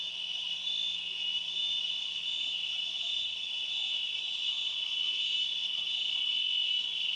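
Chorus of insects shrilling: a continuous, steady high-pitched drone that grows slightly louder toward the end.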